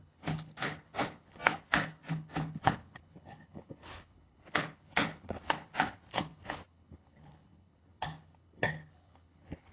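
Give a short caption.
Hand preparation of a dry Maggi noodle snack.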